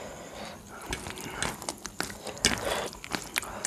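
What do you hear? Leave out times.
Close-miked eating sounds: chewing, and fingers mixing rice on a steel plate, with many small wet clicks and scrapes.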